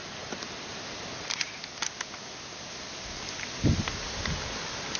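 Steady outdoor hiss on a camera microphone with camera handling noise: a few faint clicks, a low thump about four seconds in, and a brief rush of hiss near the end.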